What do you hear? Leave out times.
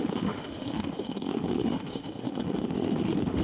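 Mountain bike ridden over a dirt road, heard from a camera mounted on its handlebars: tyre noise and the bike and mount rattling over the bumps.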